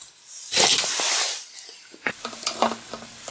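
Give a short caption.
Plastic parts of a small 3D-printed engine clicking and knocking as it is handled.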